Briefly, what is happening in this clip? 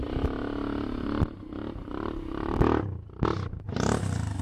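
ATV engine running and revving, rising and falling in pitch, with a few sharp clicks.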